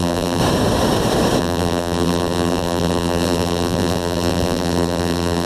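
Hot air balloon's propane burner firing in one long, steady, loud blast.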